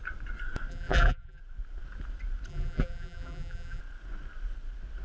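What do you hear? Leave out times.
Wind buffeting a head- or chest-mounted GoPro on a climber high on a sailing yacht's mast.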